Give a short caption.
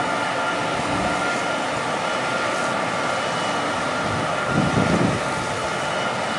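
Steady whine of a passing Cheng Kung-class frigate's gas turbines and machinery at close range, carrying several high steady tones.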